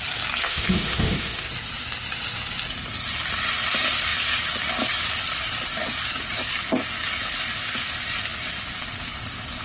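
Sliced onions sizzling as they fry in hot mustard oil in a metal kadai, stirred with a metal spatula that scrapes and taps the pan now and then, with one sharp clack about six and a half seconds in. The sizzle fades gradually toward the end.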